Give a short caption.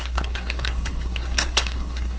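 Typing on a computer keyboard: a run of faint, irregular key clicks with short pauses, over a low steady hum.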